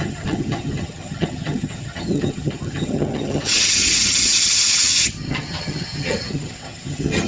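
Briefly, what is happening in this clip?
Russell, a 1906 Hunslet 2-6-2T narrow-gauge steam locomotive, standing at the platform with a low background rumble.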